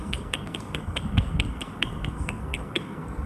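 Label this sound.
clicks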